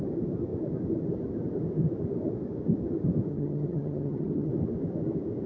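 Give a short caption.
Muddy flash-flood torrent rushing down a steep mountain stream: a steady, heavy, low rush of churning water.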